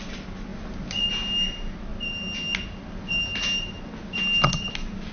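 E10 electric scooter's hazard-light buzzer beeping with the hazard alarm switched on: a high, steady beep about half a second long, repeating about once a second. A couple of short clicks from handling the handlebar controls come about four and a half seconds in.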